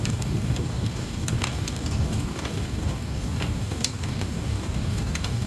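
Log fire in a fireplace crackling: irregular sharp pops, a couple a second, over a low steady rumble.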